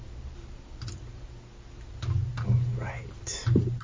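Open microphones on a video call: a steady low hum with a few clicks, and a faint, indistinct voice in the second half.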